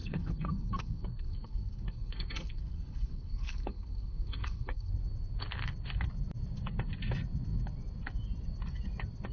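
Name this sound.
bird pecking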